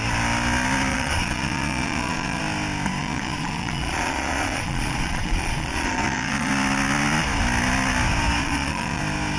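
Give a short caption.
Yamaha YZ426F dirt bike's four-stroke single-cylinder engine, heard from the rider's chest, revving up hard and backing off over and over as it pulls through the gears, with wind rushing over the microphone.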